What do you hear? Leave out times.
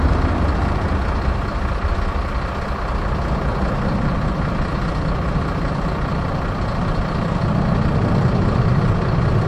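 British Aerospace Avro RJ85's four Honeywell LF507 turbofans at takeoff thrust: loud, steady jet noise with a deep rumble as the airliner rolls down the runway, lifts off and climbs away.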